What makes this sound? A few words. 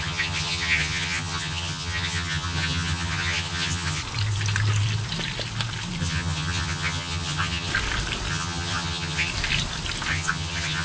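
frying oil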